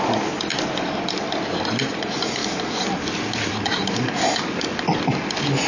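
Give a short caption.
Dishes and tableware clinking and tapping as people eat.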